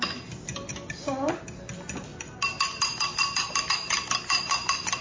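Fork beating eggs in a metal bowl: a few light clinks at first, then from about two seconds in fast, even clinking of the tines against the bowl, about five a second, each strike leaving the bowl ringing briefly.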